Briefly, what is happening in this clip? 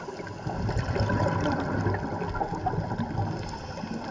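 Scuba breathing through a regulator underwater.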